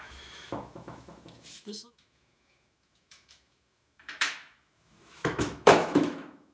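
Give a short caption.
Sharp metal clicks and knocks from a precision rifle bipod being handled and its legs worked, in a small room.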